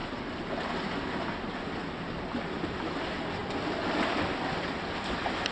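Water splashing and sloshing as a small plastic whitewater kayak is rolled over and back up again and again in a swimming pool, over a steady wash of indoor-pool noise.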